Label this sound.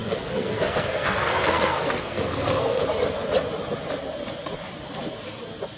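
background noise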